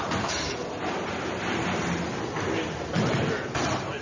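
Bowling alley din: a steady background of rolling and machinery noise with several sharp knocks and clatters, typical of balls striking pins on the lanes.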